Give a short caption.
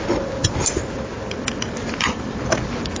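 Scattered small clicks and crackles of cables and plastic mounting clips being handled and pressed into place along a metal rail.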